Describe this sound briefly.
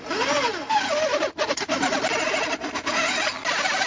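Sharp clicks and light scratches as a combination square is set down and a rusty steel box-section tube is marked out.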